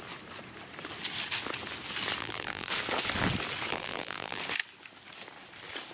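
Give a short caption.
Leaves and twigs rustling and crackling as a horse pushes through woodland undergrowth, with scattered sharp snaps.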